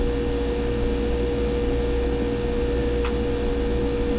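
Refrigerator running in the background: a steady hum with a constant mid-pitched tone over a low rumble.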